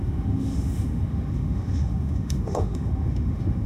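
Open-air ambience: a steady low rumble with faint bird chirps, and a single short sharp knock about two and a half seconds in.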